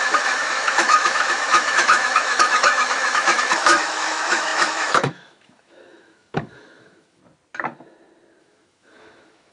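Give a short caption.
Cordless drill spinning a cylinder hone inside the bore of a cast-iron Buick 3800 V6 block, lightly deglazing the cylinder walls.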